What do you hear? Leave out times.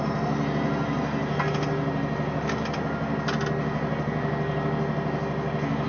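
Renault Ares 640 tractor's diesel engine running steadily under load as it drives over a silage heap to pack it, heard from the cab, with a few sharp clicks and rattles.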